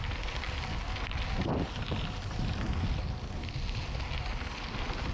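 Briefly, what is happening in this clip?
Wind buffeting the microphone of a camera on a moving bicycle: a loud, low rumble that surges several times.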